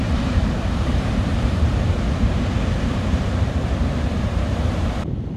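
Heavy ocean surf breaking, a steady rushing hiss over a low rumble of wind buffeting the microphone. Near the end the hiss cuts off suddenly, leaving mostly the low wind rumble.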